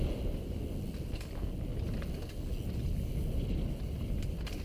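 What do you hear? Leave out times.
Mountain bike riding fast down dirt singletrack: a steady low rumble of tyres on dirt and wind on the action camera's microphone.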